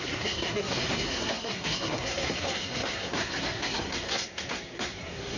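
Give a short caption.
Steam locomotive working uphill on a mountain rack railway, coming closer and passing.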